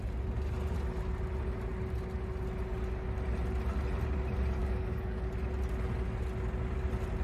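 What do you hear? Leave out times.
Mini excavator's diesel engine running steadily as the machine travels, heard from the operator's seat: a low hum with one steady tone held above it.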